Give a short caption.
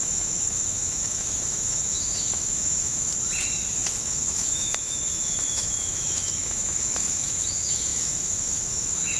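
Steady high-pitched drone of rainforest insects.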